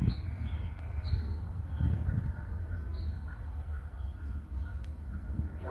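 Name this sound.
train horn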